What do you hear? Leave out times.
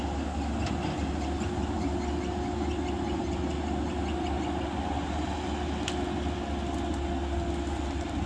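Merlo Roto telehandler's diesel engine running steadily at working revs with a steady whine over the low drone, while its Woodcracker tree-shear head works on felled limbs.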